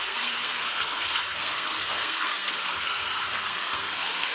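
Steady rush of flowing floodwater, heard thinly through a phone's speaker.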